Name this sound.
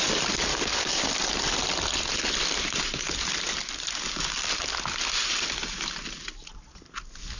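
dry leaves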